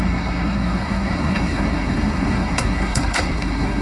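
Backhoe loader's diesel engine running steadily at low revs as its bucket pushes a wrecked car. A few sharp knocks sound over it, the loudest about three seconds in.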